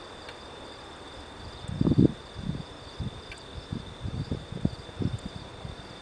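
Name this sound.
recurve bow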